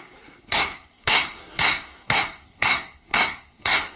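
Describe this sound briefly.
Hand hammer striking a hot railroad spike on a steel anvil while drawing it out.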